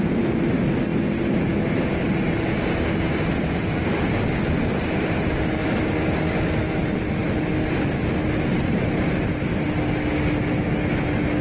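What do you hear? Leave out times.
Wind rushing over the microphone of a Kawasaki Ninja 250R at highway speed, with the bike's parallel-twin engine holding a steady tone underneath.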